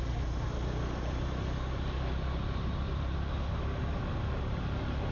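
Motorcycle engine running steadily at cruising speed, with wind noise rushing over the microphone.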